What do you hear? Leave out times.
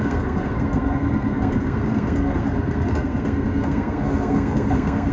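Tobu 6050 series electric train heard from inside the lead car: a steady hum with a few constant tones over a low rumble, unchanging in pitch and level.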